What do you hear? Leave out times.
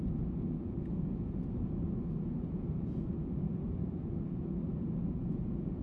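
Airbus A321's CFM56 turbofans at taxi power heard from inside the cabin over the wing: a steady low rumble with one held hum, and a few faint ticks.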